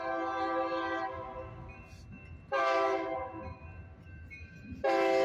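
Union Pacific SD70M diesel locomotive's horn sounding its grade-crossing signal as it approaches. A long blast ends near the start, a short blast follows about three seconds in, and the final long blast begins about five seconds in.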